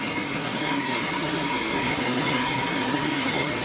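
Steady drone of a ship's engine room machinery with the main engine running at sea, heard from the engine control room, with two constant whining tones over it.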